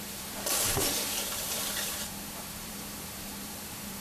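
Electric potter's wheel running with a steady low hum while hands work a wet clay bowl on it. Just before a second in there is a short rush of noise ending in a click.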